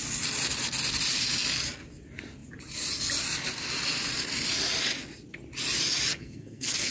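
Small metal carving tool scraping and shaving packed sand from a sand sculpture, a gritty hiss in separate strokes: two long strokes of about two seconds each, then two short ones near the end.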